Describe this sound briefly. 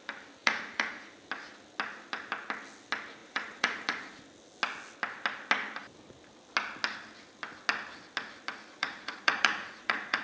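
Chalk tapping and scraping on a chalkboard while writing.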